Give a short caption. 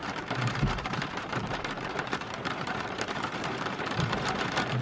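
Rain falling on a car's glass sunroof, heard from inside the cabin: a dense, steady patter of drops with a few low thuds.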